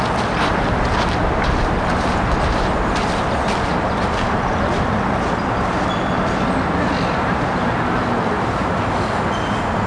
Soundscapes > Urban
20250312 JardinsMontbau traffic pigeons wind pleasant soft
Jardins, Montbau, pigeons, pleasant, soft, traffic, wind